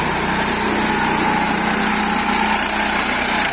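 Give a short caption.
Lifan petrol engine of a tracked mini-tractor running as the machine is driven.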